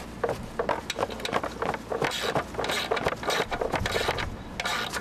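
Irregular rapid clicking and metal-on-metal scraping of a wrench working a bolt on the steel front of a Toro T-bar walk-behind mower, fitting a sulky mount. Louder scraping rasps come about halfway through and again near the end.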